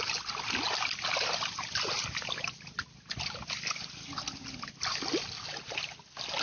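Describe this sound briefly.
Hands groping and splashing in shallow muddy water: irregular sloshes and splashes.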